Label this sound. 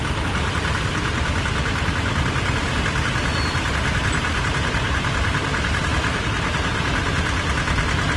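tractor engine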